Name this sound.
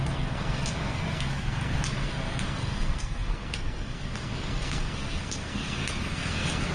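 footsteps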